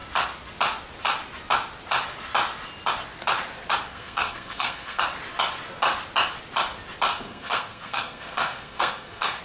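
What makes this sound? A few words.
golf ball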